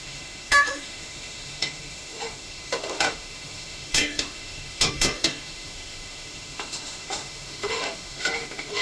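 A metal spoon stirring and mashing minced meat with tomatoes in a metal pot, clinking and scraping against the pot several times over the steady sizzle of the frying mince.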